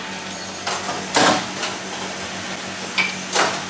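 The metal door of a Zanolli commercial oven being shut with a single bang about one and a half seconds in, over a steady low hum.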